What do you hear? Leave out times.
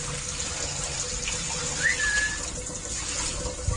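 Steady hiss of a fine water spray showering a black-capped lory and its wire cage.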